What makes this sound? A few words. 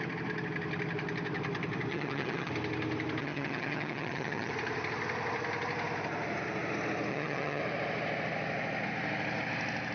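tank engine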